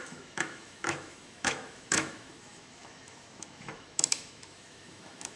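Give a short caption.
Scissors snipping through plastic mesh netting.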